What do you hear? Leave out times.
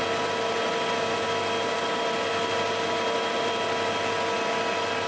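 Giben combination woodworking machine (planer-thicknesser) running steadily, a constant hum with a whine of several fixed tones over a rushing noise.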